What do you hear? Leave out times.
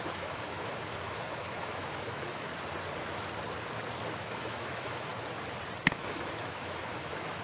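Steady, even hiss of recording background noise.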